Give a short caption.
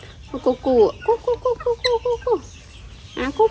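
Chickens clucking in two runs of rapid clucks.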